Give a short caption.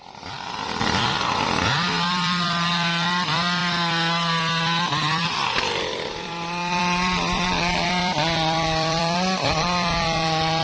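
Stihl MS 381 two-stroke chainsaw running at speed, its engine note wavering as the throttle is worked.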